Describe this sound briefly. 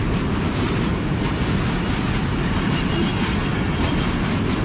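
Loaded oil tank wagons of a freight train rolling past at speed, steel wheels clattering over the rail joints in a loud, steady rumble.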